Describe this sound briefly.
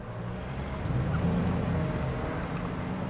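Ferrari California's V8 exhaust as the car pulls out onto the road and drives off, mixed with the noise of other passing cars.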